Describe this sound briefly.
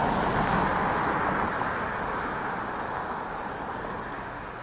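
Street traffic.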